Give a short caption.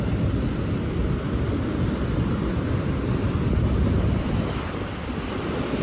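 Wind buffeting the microphone over the steady rush of surf breaking on the shore.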